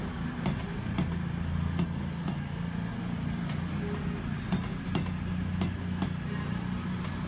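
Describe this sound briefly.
CrossCountry Voyager diesel multiple unit pulling away: its underfloor diesel engines hum steadily, with wheels clicking over the rail joints.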